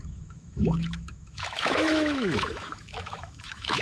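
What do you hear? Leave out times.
Hooked catfish thrashing at the surface beside the boat.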